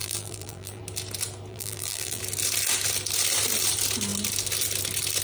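Clear plastic wrapping crinkling and rustling as it is handled and pulled open, with a sharp crackle about three seconds in.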